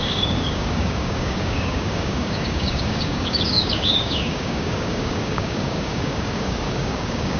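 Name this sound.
bird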